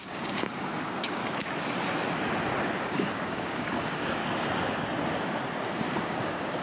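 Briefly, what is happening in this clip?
Sea surf breaking and washing over rocks and a sandy shore, a steady rushing wash, with wind buffeting the microphone.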